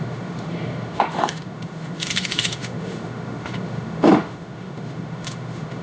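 Food-prep handling sounds: a couple of light knocks just over a second in, a short crisp rustle of romaine lettuce leaves being torn about two and a half seconds in, and a single loud thump on the counter a little after four seconds.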